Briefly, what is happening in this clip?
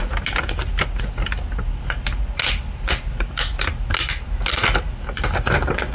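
Thin clear plastic sheet crinkling and clicking in the hands as iridescent aurora nail-art film pieces are peeled off it: irregular sharp crackles, some in quick clusters, over a low steady hum.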